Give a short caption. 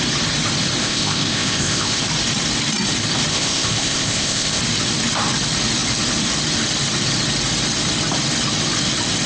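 Ground-beef burger patties sizzling steadily in a frying pan, with a few faint clicks and knocks of kitchen utensils.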